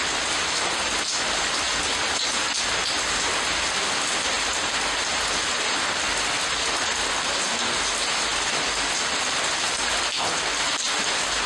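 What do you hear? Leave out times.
Steady rain falling on leaves, an even hiss with a sharp tap of a nearby drop now and then.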